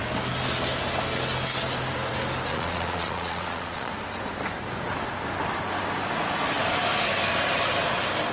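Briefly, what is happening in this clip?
Road traffic passing close by: an SUV towing a small utility trailer drives past.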